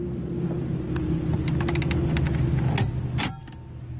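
Plastic lid of a car's upper dashboard glove box (the 2012 VW Beetle's 'Beetle box') being shut: two sharp clicks about half a second apart, about three seconds in, as it closes and latches. A steady low hum runs underneath until then.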